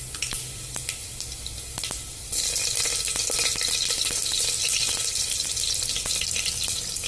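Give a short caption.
Whole spices, cumin seeds and cardamom, crackling and sizzling in hot oil in a stainless steel pressure cooker for a tempering, with frequent sharp pops.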